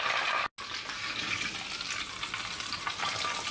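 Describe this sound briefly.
A ladle stirring thick lentil soup in a steel pot, heard in short bursts.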